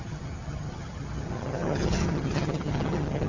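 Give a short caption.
Chemical plant explosion recorded on a phone.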